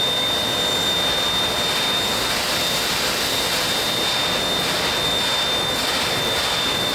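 CK124 steam locomotive, a C12-class tank engine, hissing steam with a thin steady whistling tone. From about two and a half seconds in come rhythmic chuffs of steam about twice a second as it gets under way, with steam puffing from the cylinder cocks by the driving wheels.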